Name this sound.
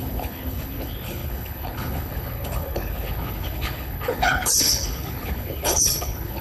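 rooster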